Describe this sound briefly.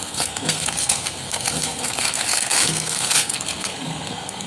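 Clear plastic packaging bag crinkling and crackling as hands unwrap a small electric coil immersion water heater.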